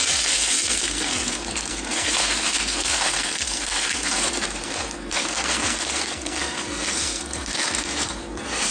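A block of Maggi instant noodles crushed by hand inside its plastic packet: a dense run of crackling and crinkling from the wrapper and the snapping dry noodles, thinning out near the end.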